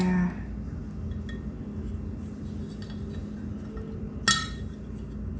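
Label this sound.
measuring cup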